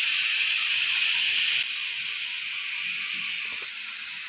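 Steady hiss of air from a Nitto Kohki Medo LA-45C linear-piston air pump blowing through a hose into a tank of water, sending up a dense stream of bubbles. The hiss drops somewhat about two seconds in and then holds steady.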